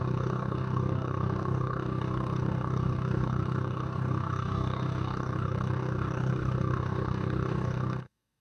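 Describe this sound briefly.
The engine of a motorized outrigger boat (bangka) running at a steady, even speed.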